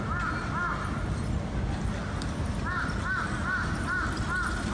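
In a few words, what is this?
crow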